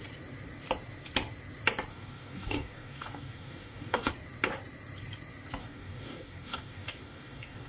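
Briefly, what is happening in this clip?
Wooden spoon stirring leafy greens as they wilt in a stainless steel pot: irregular sharp knocks and clicks of the spoon against the pot, with wet squishing of the leaves.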